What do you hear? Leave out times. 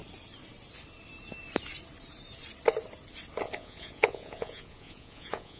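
Small knife slicing a raw carrot held in the hand, giving irregular sharp clicks and ticks as pieces are cut off and drop into a stainless steel bowl.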